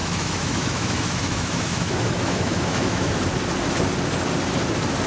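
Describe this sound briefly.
Steady roar of heavy quarry machinery, an even rushing noise with a low engine drone underneath.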